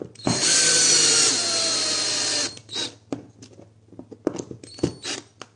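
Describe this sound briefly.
Cordless drill-driver driving small screws through a metal plate into a wooden knob: the motor runs in short bursts.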